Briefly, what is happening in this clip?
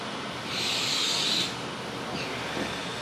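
Steady background noise, an even hiss and rumble.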